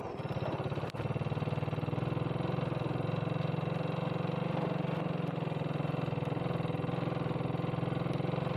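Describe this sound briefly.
Motorcycle engine running steadily while riding, with a constant low rumble and a steady hum.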